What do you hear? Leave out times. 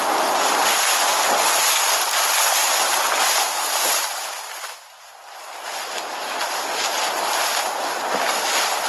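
Tall grass rustling and swishing as someone walks through it: a steady rustling hiss with repeated brushing sounds.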